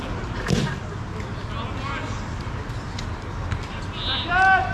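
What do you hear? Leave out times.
Football match on an open pitch.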